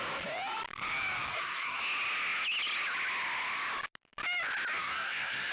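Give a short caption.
A person's high-pitched, wavering wail or scream, distorted through GarageBand's Bullhorn voice effect.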